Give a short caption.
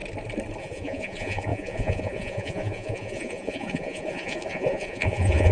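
Scuba divers' regulator exhaust bubbling underwater, heard through an action camera's waterproof housing.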